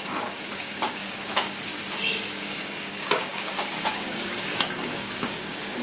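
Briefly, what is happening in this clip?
Water running steadily from a garden hose onto a wet concrete floor, with many short wet slaps and squelches as hands rub and scrub a skinned snake carcass under the stream.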